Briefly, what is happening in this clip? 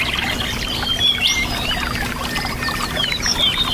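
Many birds chirping and whistling over and across each other, a dense chorus of short, fast calls, over a steady rush of water and a constant low hum.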